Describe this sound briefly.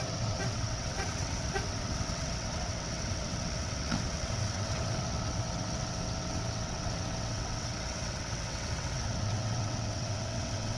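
Sumitomo 165 excavator's diesel engine running steadily as the machine works its way up onto a lowbed trailer.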